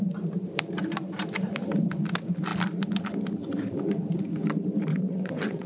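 Light clicks and rustles of food being handled: chopsticks and a plastic bag of shaved burdock root, over a steady low hum.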